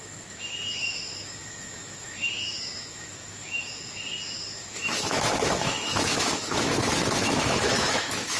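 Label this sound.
bird wings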